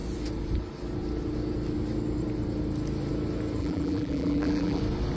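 A motor vehicle engine running steadily, a low rumble with a steady hum that holds at one pitch.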